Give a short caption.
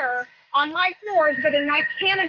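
Fast talking over the steady high whine of a Shark UltraLight corded stick vacuum running in carpet mode as it is pushed over a rug.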